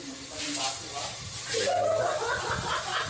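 People's voices over a steady hiss, with one voice louder about one and a half seconds in.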